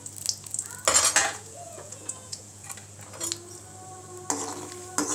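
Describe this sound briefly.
Hot fat sizzling in a stainless steel kadai during the tempering for upma, with irregular sharp clicks and pops throughout.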